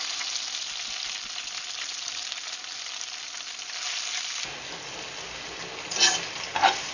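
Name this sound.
frying pan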